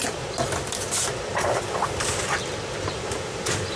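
Scattered light clicks, taps and rustles as a paper trimmer and a freshly cut piece of laminated paper are handled and set aside, the sharpest tap coming near the end.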